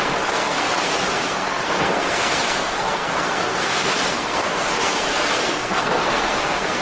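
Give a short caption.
Steady rush of wind on the microphone mixed with the wash of river water around moored boats, swelling and easing a little, with a faint low steady hum underneath.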